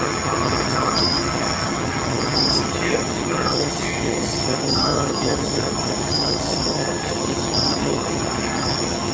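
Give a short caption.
Crickets chirping.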